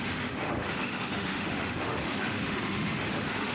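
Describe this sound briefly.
Double-stack intermodal container train rolling past: the steel wheels of the well cars clack rhythmically over the rail joints over a steady, loud rumble.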